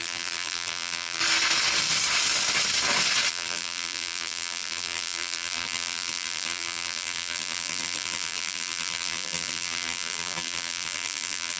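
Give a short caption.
E6010 stick-welding arc running a vertical-up bead on steel plate.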